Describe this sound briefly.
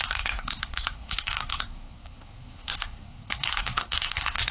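Mechanical keyboard with Gateron Oil King v2 linear switches being typed on: runs of quick keystroke clicks broken by short pauses.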